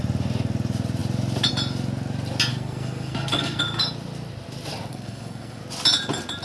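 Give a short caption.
Metal tongs clinking and scraping on a steel flat-top griddle, a dozen or so sharp clinks scattered through.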